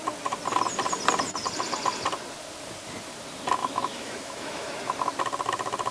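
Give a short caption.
Red fox chewing a fish, a rapid run of short wet crunching clicks in bursts with pauses between them. Birds sing in the background.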